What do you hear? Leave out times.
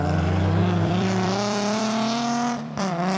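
Renault 5 Alpine rally car's four-cylinder engine revving hard under load, its pitch climbing and dropping again and again through gear changes and lifts.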